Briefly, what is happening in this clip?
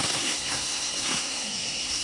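Steady, high-pitched chorus of insects, with scattered faint rustles and clicks.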